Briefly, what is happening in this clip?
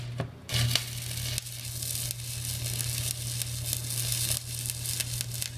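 Stick (shielded metal arc) welder.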